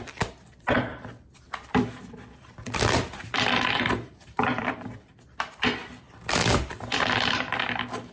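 A tarot deck being shuffled by hand: irregular runs of quick card clicks and flutters, in several short bursts with brief pauses between them.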